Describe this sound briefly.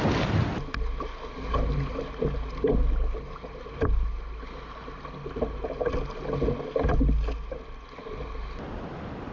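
Kayak paddle strokes splashing in choppy river water, with wind buffeting the microphone and a few sharp knocks.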